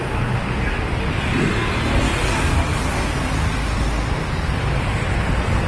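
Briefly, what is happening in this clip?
Road traffic.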